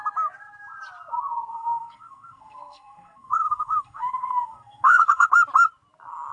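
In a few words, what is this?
zebra dove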